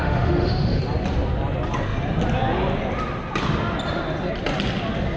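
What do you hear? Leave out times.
Badminton rackets striking shuttlecocks in a reverberant sports hall.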